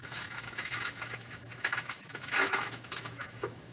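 Clear plastic trading card pack wrapper being torn open and crinkled by hand, a run of irregular crackles that is loudest about two and a half seconds in, with the cards being pulled out and handled.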